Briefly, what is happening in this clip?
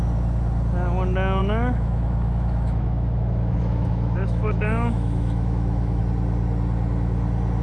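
Truck's diesel engine running steadily at raised RPM, with the PTO engaged to drive the crane's hydraulics.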